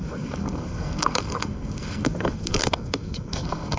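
Steady low rumble of wind and movement on a slow horseback ride over sand, with scattered sharp clicks and crackles from the rider's handling of gear.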